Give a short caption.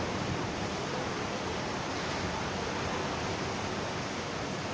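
Heavy downpour in a squall: a steady, even rush of rain pouring down, with no let-up.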